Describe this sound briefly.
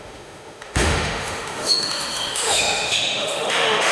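Table tennis rally.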